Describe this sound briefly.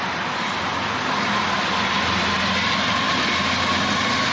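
A CSX GE diesel locomotive leading a freight train approaches.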